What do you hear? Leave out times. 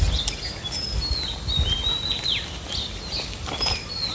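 Forest birds chirping and calling: many short high notes, some held briefly and some quick falling chirps, over a steady low rumble.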